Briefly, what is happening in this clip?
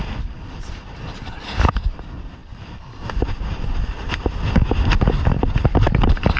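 Footsteps crunching quickly through snow.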